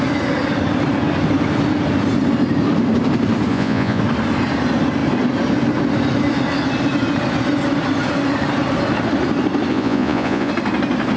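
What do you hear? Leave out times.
BNSF GE ES44C4 diesel locomotives approach and pass.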